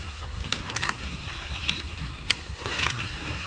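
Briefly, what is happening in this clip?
Water sloshing and splashing around a small boat, with many short, irregular knocks and clicks over a steady low rumble.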